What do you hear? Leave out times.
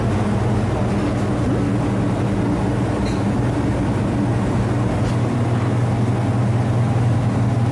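Steady, loud mechanical drone of commercial kitchen fans, with a low hum under an even rush of air.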